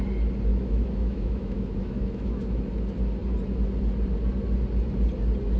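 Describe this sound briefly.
Steady low rumble with a constant hum inside the cabin of an Airbus A320neo taxiing, from its jet engines and its wheels rolling on the taxiway.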